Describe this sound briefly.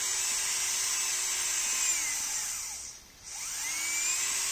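STRONG 105L manicure handpiece motor running at speed with a steady high whine, its bearing freshly lubricated and adjusted.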